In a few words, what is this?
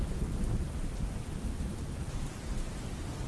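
thunderstorm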